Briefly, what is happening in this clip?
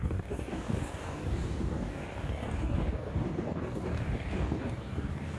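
Wind buffeting the microphone with road rumble while riding along a paved street: a loud, steady, gusty noise with no engine note standing out.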